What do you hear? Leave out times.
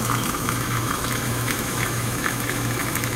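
Boiling water poured slowly from a kettle into a glass mason jar packed with birch twigs: a faint, steady trickle.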